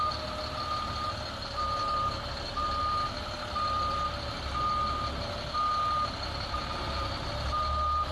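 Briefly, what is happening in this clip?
A 2005 Sterling LT8500 dump truck's Caterpillar C7 six-cylinder diesel running steadily with a constant whine.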